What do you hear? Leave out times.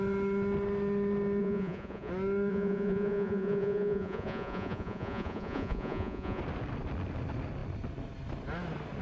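Yamaha Aerox scooter's two-stroke engine, fitted with a Polini 70cc cylinder kit and a Yasuni C16 expansion pipe, accelerating hard.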